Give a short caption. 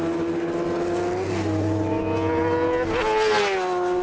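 Mazda MX-5 race car's four-cylinder engine at full racing effort.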